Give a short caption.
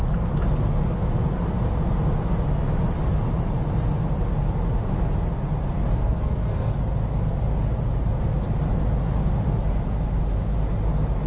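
Scania P410 truck on the move, heard from inside the cab: its engine running and road noise make a steady low rumble.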